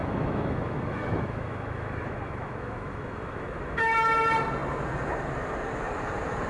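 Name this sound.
traffic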